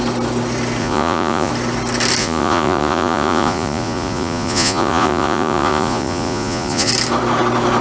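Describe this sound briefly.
Drill press motor running with a steady hum while a brad point bit cuts into a resin pen blank in short pecks.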